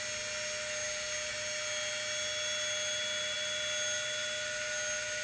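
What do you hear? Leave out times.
Wanhao Duplicator i3's Z-axis stepper motors driving the gantry upward, a steady whine with several held tones.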